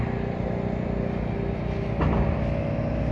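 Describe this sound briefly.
A motor or engine running steadily, with a pulsing drone.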